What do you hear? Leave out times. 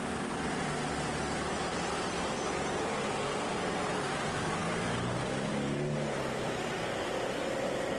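Level-crossing warning bell ringing steadily.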